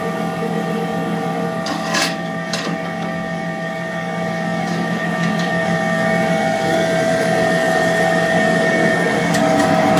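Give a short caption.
Punch press running with a steady machine hum of several held tones that swells slowly, with a few sharp metal knocks as the steel wheel-disc blank is shifted and punched.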